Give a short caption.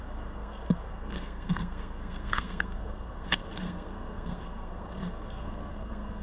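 Heuliez GX 327 city bus's rear-mounted engine idling at a stop, a steady low drone heard from behind the bus.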